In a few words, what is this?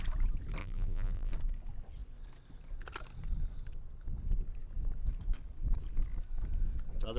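fish splashing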